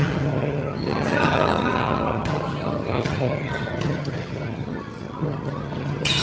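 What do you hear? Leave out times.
Basketball game in an echoing gym: the ball bouncing on the hardwood court amid a steady buzz of spectators talking and calling out.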